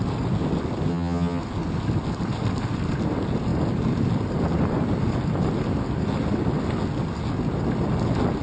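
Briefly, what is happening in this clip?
Wind buffeting the microphone of a handlebar-mounted GoPro Hero 2 on a moving bicycle.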